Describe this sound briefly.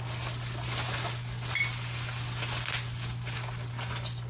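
Clear plastic bag crinkling as it is handled and opened, with small metal gun parts clinking inside.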